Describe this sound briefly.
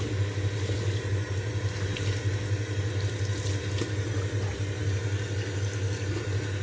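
Kitchen sink being scrubbed with a sponge, irregular rubbing and scraping strokes over the basin and drain.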